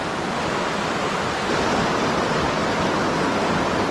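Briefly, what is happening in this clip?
Fast mountain river rushing over rocks and boulders in white-water rapids, a steady, unbroken rush of water.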